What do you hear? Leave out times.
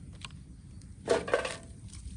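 Dry wood sticks crackling and snapping: sharp cracks at irregular intervals over a low rumble.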